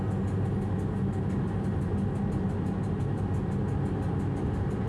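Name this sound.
train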